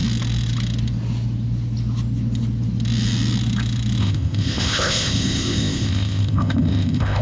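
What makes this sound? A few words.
fish splash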